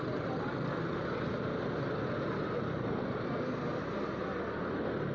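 Motorcycle engine running steadily while riding slowly in traffic, with a constant rumble of wind on the camera microphone.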